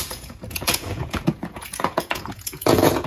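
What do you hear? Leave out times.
Plastic storage-cart drawer being pulled open and handled.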